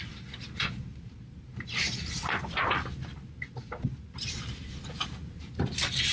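Sheets of printed paper being handled and turned over: quiet rustling and swishing in a few short spells, the longest near the end, with a few light taps.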